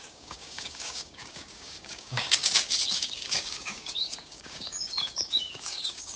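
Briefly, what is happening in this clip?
Two small dogs play-wrestling: scuffling and rustling on the grass.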